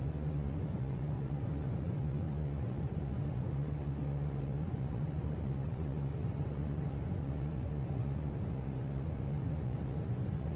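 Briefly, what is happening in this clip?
Steady cabin noise of a Boeing 777-300ER in cruise flight: an even, low rumble of engine and airflow noise, with a couple of faint ticks.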